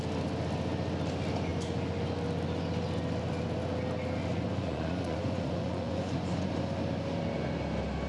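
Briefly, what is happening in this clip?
Diesel engine and running gear of a KiHa 110 series railcar heard from inside the cabin as it pulls away from a station and gathers speed.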